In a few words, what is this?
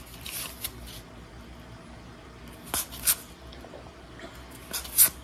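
trading cards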